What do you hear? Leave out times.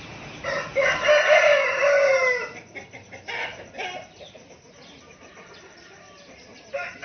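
Roosters crowing.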